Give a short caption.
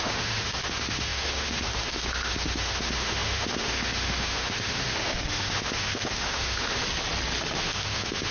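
Steady rain falling, with many individual drops ticking close by and a few louder drop hits standing out now and then.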